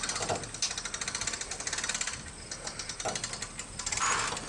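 Ratchet of a boat trailer's hand winch clicking rapidly as it is worked, with metallic rattles from the trailer.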